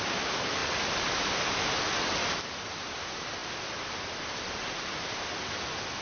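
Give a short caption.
Heavy rain pouring down, a steady hiss of falling water.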